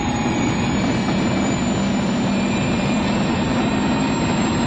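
Mitsubishi Lancer Evo 6.5 WRC rally car heard from inside the cabin, its turbocharged four-cylinder engine running at steady revs, over a constant low rumble of tyres on the gravel road.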